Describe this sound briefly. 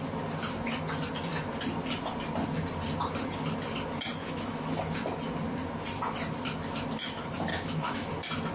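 A utensil clinking and scraping against a ceramic bowl while beaten eggs and fried potatoes are mixed for a potato omelette: irregular light clicks.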